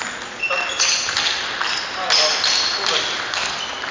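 Sports-hall din during a table tennis tournament: scattered sharp clicks of balls from other tables, many short high squeaks of shoes on the hall floor, and voices.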